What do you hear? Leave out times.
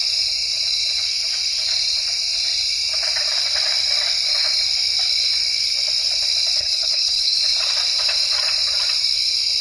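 A steady high-pitched drone or trill.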